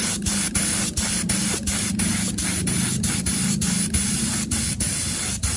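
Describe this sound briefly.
Compressed-air paint spray gun spraying a coat of paint: a steady loud hiss broken by many very short gaps.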